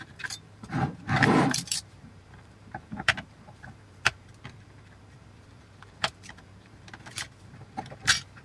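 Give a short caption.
Small metal parts and wiring of an avionics assembly being handled: scattered clicks and clinks.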